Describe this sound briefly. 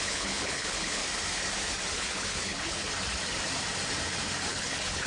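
Steady mechanical hum and rushing noise of a restaurant kitchen, like running ventilation.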